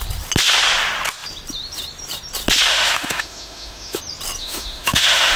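Three sharp .22 Long Rifle shots from a Blaser R8 straight-pull rifle fitted with its rimfire conversion kit, about two seconds apart. Faint birdsong chirps between the shots.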